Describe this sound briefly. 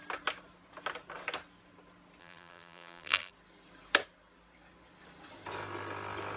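Nescafé Dolce Gusto capsule coffee machine: a few light clicks and two sharp clicks as it is handled and set going.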